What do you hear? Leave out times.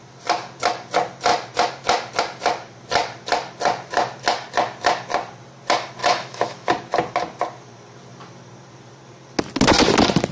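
Knife chopping cucumber on a plastic cutting board: a few single cuts.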